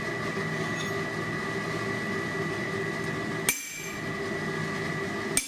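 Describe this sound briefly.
Hand hammer striking a hot-cut chisel through a red-hot steel bar on a cutting plate atop the anvil, splitting the bar's end to form the horns.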